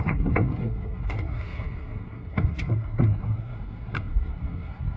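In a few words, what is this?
knife chopping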